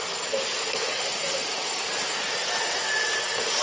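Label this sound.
forest ambience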